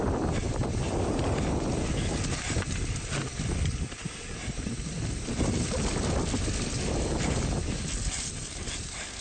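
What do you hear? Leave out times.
Mountain bike riding down a wet, leaf-covered dirt trail: tyres rolling over leaves and ground, the bike rattling and clicking over bumps, and wind rumbling on the microphone. It comes in louder and quieter stretches as the speed changes.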